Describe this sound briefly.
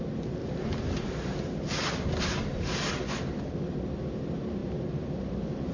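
Handling noise of a VHS cassette and its cardboard sleeve: a quick run of about four short scraping rustles.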